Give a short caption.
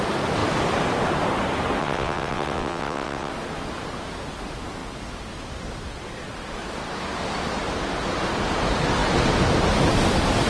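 Ocean surf washing below the jetty, with wind on the microphone.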